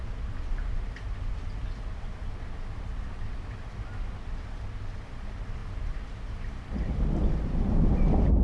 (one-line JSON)
{"title": "Park De Horst Den Haag, Nederland - Thunderstorms at night", "date": "2020-06-12 01:41:00", "description": "Recorded with a Philips Voice Tracker VT7500\nTotlal lenght has been shortened to just under 3 minutes.", "latitude": "52.09", "longitude": "4.36", "altitude": "2", "timezone": "Europe/Amsterdam"}